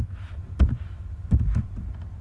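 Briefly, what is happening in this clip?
Typing on a computer keyboard: irregular keystroke clicks in short runs with pauses, over a steady low hum.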